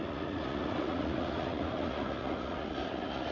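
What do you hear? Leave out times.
Four-engined Airbus A340-300 jet airliner passing on its landing approach.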